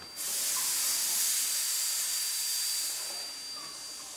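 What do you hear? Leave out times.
Rio Grande Southern No. 20, a narrow-gauge steam locomotive, rolling along the track with a rhythmic clatter.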